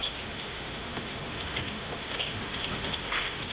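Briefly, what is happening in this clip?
Ducklings peeping.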